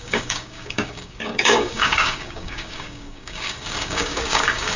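Plastic courier mailer being handled and torn open by hand: light crinkling and rustling with a few small clicks, one sharp click about one and a half seconds in, and steadier rustling over the last second and a half.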